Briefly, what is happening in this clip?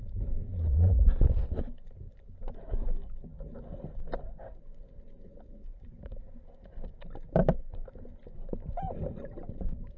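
Underwater sound on a spearfishing dive.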